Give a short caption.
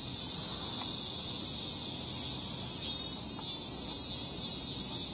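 Steady high-pitched insect chorus, an unbroken hiss-like drone with no pauses or changes.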